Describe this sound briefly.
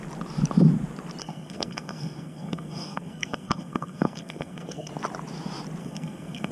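A small Boston terrier gnawing and biting a hard rubbery dental chew held in a hand, with irregular crunches and clicks of teeth.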